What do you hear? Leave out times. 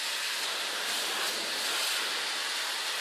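Ultra-high-pressure water jetting at 1200 bar from an automatic pipe-cleaning head: a loud, steady hiss of spraying water that holds level throughout.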